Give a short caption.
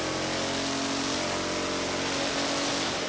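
Porsche 917 racing car's air-cooled flat-twelve engine running hard on a chassis dynamometer, driving the rear wheels on the rollers.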